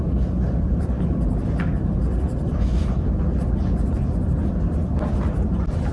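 Pen scratching on notebook paper in short irregular strokes as someone writes, over a low steady background hum.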